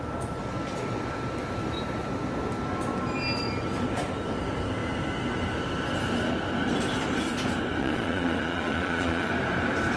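EF64 electric locomotive hauling a rake of 209 series commuter cars, running by with loud, steady rail noise and a constant high whine. Higher squealing tones join about halfway through.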